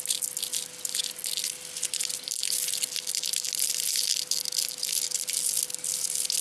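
Wrapping paper rustling and crinkling as it is unrolled and handled over a box, with one sharper crackle about two seconds in and scissors snipping through the paper near the end.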